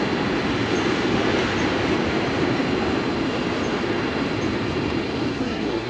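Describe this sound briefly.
Steam locomotive moving slowly along the track, heard as a steady noise of its exhaust and running gear.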